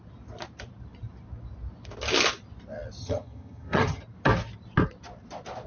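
A short hiss about one and a half seconds in, then three sharp knocks about half a second apart, with faint ticks between them.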